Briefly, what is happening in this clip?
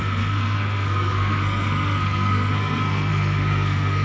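Kubota DC-70 combine harvester's diesel engine running under load with a steady high whine over it as the machine drives through standing rice.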